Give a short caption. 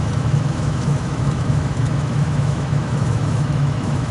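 Steady low hum of city background noise, even throughout.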